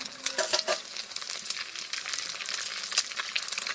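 Eggs frying in hot mustard oil in a kadai: a steady sizzle with dense crackling and popping of the spitting oil, and a few sharper clicks among it.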